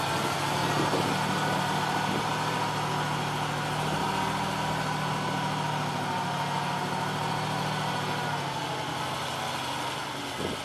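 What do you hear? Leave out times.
Caterpillar T180 forklift's engine running as the truck drives about.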